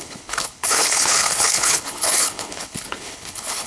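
Kraft-paper wrapping and a thin plastic plant cup crinkling and rustling as they are handled, in several short bursts through the first half.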